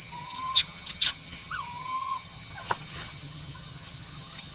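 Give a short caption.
Outdoor forest ambience.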